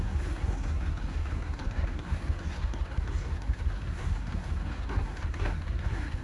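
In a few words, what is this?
truck engine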